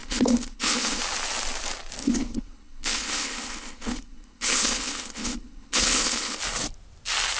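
A hand pressing again and again into a bowl of bubbly foam slime. Each press gives a crushing burst of noise about a second long, with short silent gaps between, about six presses in all. About half a second in there is a brief pitched squeak, the loudest moment.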